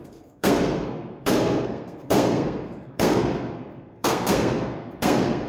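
Gunshots fired at a steady pace, about one a second, with seven shots and two of them close together about three and a half seconds in. Each shot rings out in a long echo off the walls of an indoor shooting range.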